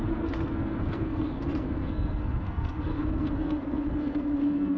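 Electric motor of a high-speed mobility scooter whining at a steady pitch while riding along, over rumbling wind and road noise, with a few light clicks.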